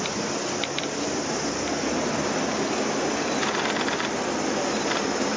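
Steady background noise of an indoor viewing hall, an even hiss with a few faint ticks near the start and again about three and a half seconds in.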